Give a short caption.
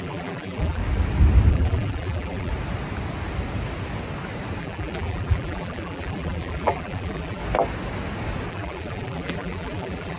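Steady hiss of rain.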